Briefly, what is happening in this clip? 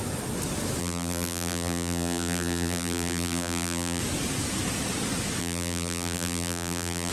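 Fast-flowing mountain river rushing over rocks, a loud steady wash of water noise that does not change.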